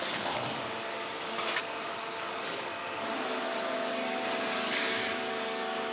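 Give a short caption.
Plastic injection-moulding machines and their conveyor running on the factory floor: a continuous mechanical noise with scattered sharp clicks and clatter.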